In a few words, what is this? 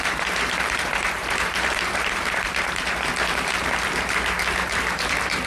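applause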